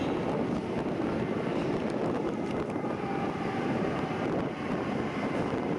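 Rinkai Line 70-000 series electric train approaching along the tunnel into an underground station: a steady rumble of wheels and running gear on the rails.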